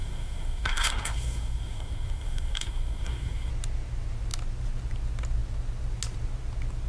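Small sharp clicks and taps, about half a dozen spread apart, with a brief scrape about half a second in, as gloved fingers unclip the antenna cable connectors from a laptop's M.2 Wi-Fi card. A steady low hum runs underneath.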